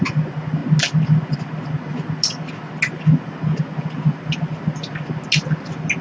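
Close-up chewing of raw leafy greens: irregular small crisp clicks and wet mouth sounds over a low steady hum.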